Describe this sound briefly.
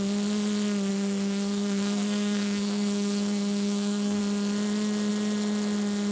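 TBS Discovery quadcopter's brushless motors and propellers buzzing steadily in flight, heard from the GoPro mounted on the aircraft. The pitch shifts slightly a few times as the throttle changes.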